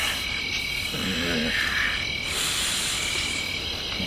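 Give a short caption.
A man crying quietly into his hands: sniffling, shaky breaths.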